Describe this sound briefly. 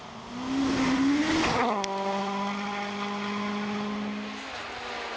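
Rally cars flat out on a gravel special stage, one pass after another, each engine note climbing hard and dropping sharply at each gear change or lift.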